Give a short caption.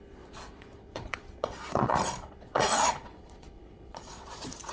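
Chef's knife slicing a head of white cabbage into strips on a wooden cutting board: runs of quick cuts, each ending in a knock of the blade on the board, with pauses between runs.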